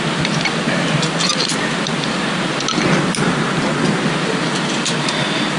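Climbing gear clinking: scattered light metallic clicks of carabiners and protection on a rack as the climber handles the rope, the sharpest about three seconds in, over a steady hiss.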